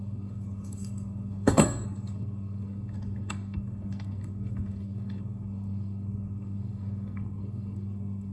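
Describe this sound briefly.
Small plastic and metal parts of a Craftsman chainsaw being handled as the choke linkage and kill wire are unhooked from its carburetor: faint clicks and rattles.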